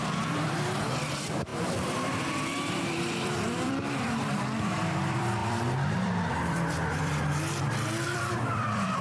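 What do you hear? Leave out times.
A professional drift car's engine revving up and down over and over as it slides through the corners, with its tyres screeching and skidding throughout.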